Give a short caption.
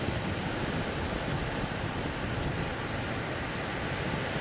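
Surf breaking and washing up the beach, mixed with wind on the phone's microphone, a steady rushing noise.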